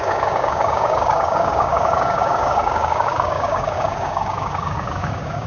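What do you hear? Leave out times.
OO gauge model train, a green Class 37 diesel locomotive hauling a rake of coaches, running along the track.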